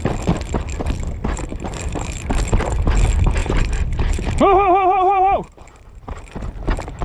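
Footsteps crunching over rocky gravel as a person walks briskly. About four and a half seconds in, a louder wavering pitched call lasts about a second, and it starts again right at the end.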